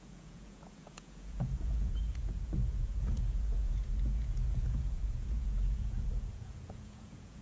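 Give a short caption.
Water splashing and sloshing around a kayak in several short bursts, the later ones from a hooked bass thrashing at the surface next to the boat.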